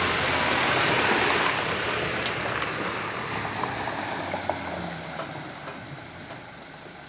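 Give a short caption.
Diesel engine of a loaded Mitsubishi light dump truck running as it drives through floodwater, with the rush and spray of water thrown up by its wheels.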